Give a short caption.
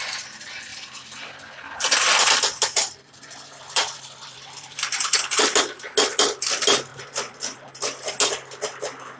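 Several GraviTrax marbles rolling and clattering down a multi-level plastic marble run, clicking through the track pieces and along the metal rails.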